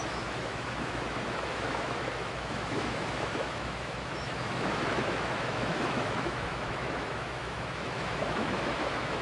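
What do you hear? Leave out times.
Small waves washing in over a shallow, flat beach as the tide comes in.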